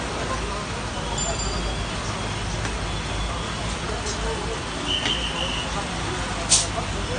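Busy eatery ambience: a steady low rumble of traffic and indistinct background chatter, with a few short clicks and clinks from the kitchen and one louder sharp crack about six and a half seconds in.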